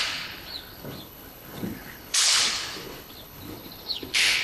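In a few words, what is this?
crack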